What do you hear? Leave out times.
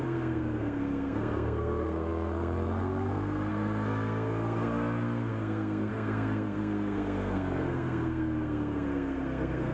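Aprilia RS 660's parallel-twin engine on its stock exhaust, revving up and falling back over and over as the bike accelerates and backs off along a twisty road.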